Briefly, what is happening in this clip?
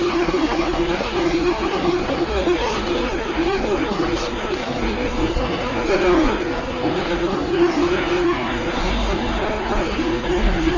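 Boeing 747-8 freighter's four GEnx turbofans running steadily at taxi power as the jet rolls past, a broad jet roar with a steady hum and a faint high whine over it.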